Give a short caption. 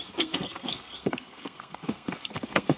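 Hooves of sheep and goats clattering irregularly on hard ground as the flock moves about.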